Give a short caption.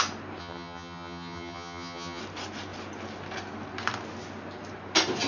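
Knife cutting and handling raw meat on a kitchen counter.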